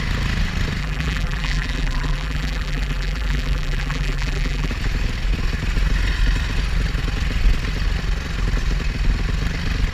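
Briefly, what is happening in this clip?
Off-road motorcycle engine running while being ridden over rough grass, heard from the rider's helmet camera along with wind and hiss.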